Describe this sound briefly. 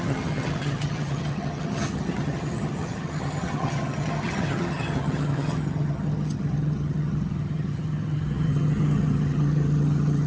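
City street traffic beside the tram line.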